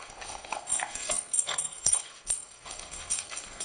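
A puppy whining in short, wavering cries, with many sharp clicks and taps in between.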